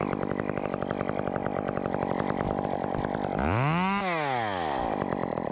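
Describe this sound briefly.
Chainsaw running steadily at high revs, as when cutting through wood.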